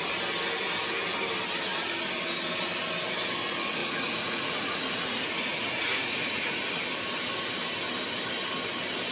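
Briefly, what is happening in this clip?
A small motor running steadily and unbroken, a continuous mechanical hum with a hissing edge.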